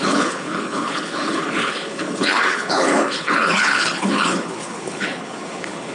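Two Jagdterrier puppies play-fighting, growling at each other, with two louder outbursts about two and a half and four seconds in.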